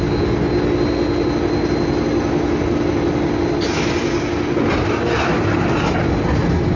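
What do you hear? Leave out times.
Ride noise inside a replica vintage streetcar in motion: a steady low rumble of wheels on rail with a held hum running under it. A few short clicks and knocks come through.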